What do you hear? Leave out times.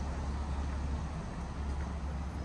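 Street ambience of road traffic passing: a steady low rumble and hiss, with no single event standing out.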